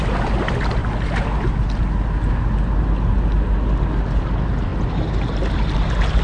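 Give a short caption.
Wind rumbling on the microphone over sea water washing against shoreline rocks, with scattered light clicks and knocks.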